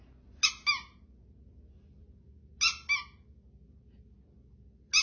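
A rubber squeaky toy squeezed three times, each squeeze giving a pair of short high squeaks, about two seconds apart.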